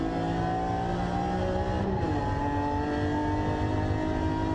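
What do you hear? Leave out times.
BMW E46 M3 CSL's 3.2-litre straight-six with its carbon intake airbox, heard from inside the cabin under hard acceleration.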